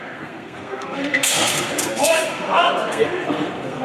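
A sharp clash about one and a half seconds in as two longsword fencers engage, followed by a raised shout, over echoing chatter in a large hall.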